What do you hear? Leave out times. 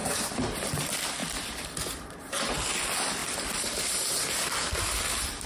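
Hands unpacking a cardboard box: irregular rustling of bubble wrap and paper, with soft knocks and scrapes of the cardboard flaps.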